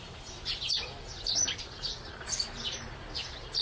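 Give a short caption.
Small birds chirping: many short, high chirps come quickly one after another throughout.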